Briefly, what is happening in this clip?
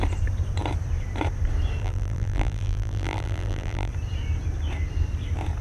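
Steady high-pitched insect chirring over a low rumble.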